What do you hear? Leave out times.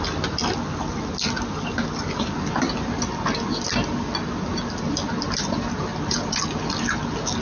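Close-miked chewing and eating sounds: two people eating boiled pork and rice by hand, with scattered small wet smacks and clicks over a faint steady low hum.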